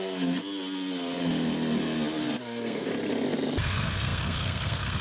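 Cordless reciprocating saw cutting through a window's nail fin, its motor whine rising and dipping as the trigger and load change. A little past halfway the sound turns to a rougher, rattling cut.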